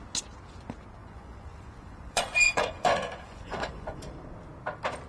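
Metal camera-dolly track and dolly clanking as they are handled and set down: a couple of light knocks, then a cluster of loud, ringing metallic clanks about two and a half seconds in, followed by a few smaller knocks.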